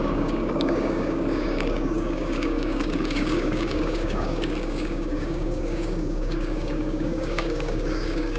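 Mountain bike riding at speed, its tyres rolling over pavement and onto a wooden boardwalk with a steady hum, and a few faint clicks along the way.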